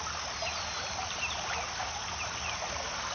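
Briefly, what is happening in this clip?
A creek running steadily over a small cascade, an even rush of water, with many short bird chirps and twitters scattered across it, the sharpest of them standing out above the water.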